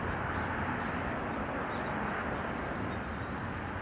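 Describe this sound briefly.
Outdoor background noise with faint, short bird calls.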